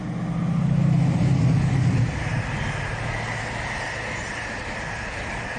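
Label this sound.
freight train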